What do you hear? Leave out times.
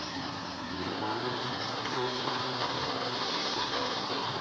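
Drag-race car engines revving hard and dropping back, with a held steady pitch in between.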